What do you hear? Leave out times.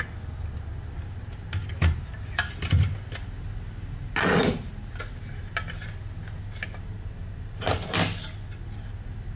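Black plastic housing of a BMW E90 footwell module (FRM) being handled and opened to take the circuit board out.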